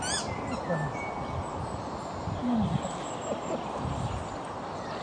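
A golden retriever and a cockapoo play-fighting, with a few short low growls over a steady outdoor hiss. A couple of sharp high chirping calls come right at the start, and faint bird chirps come near the end.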